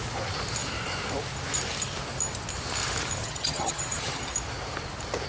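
Horses in harness being handled: scattered faint clinks and knocks of tack and hooves over a low background, the sharpest knocks about one and a half and three and a half seconds in.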